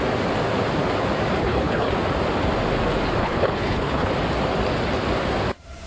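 Heavy rain falling steadily, with runoff pouring off a roof edge and splashing into a puddle; it cuts off suddenly near the end.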